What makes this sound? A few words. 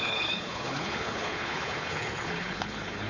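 traffic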